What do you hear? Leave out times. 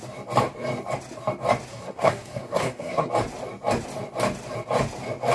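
A hand plane shaving along a laminated wooden bass neck blank in quick, repeated strokes.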